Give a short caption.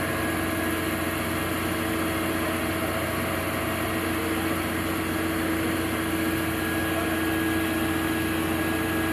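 Refuse collection truck's diesel engine idling steadily, with a steady hum over the engine note and no loud knocks or bangs.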